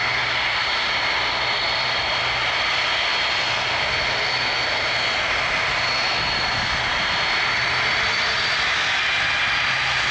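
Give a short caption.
Boeing 747-400F freighter's four jet engines running: a loud, even rush with a thin high whine held on one note.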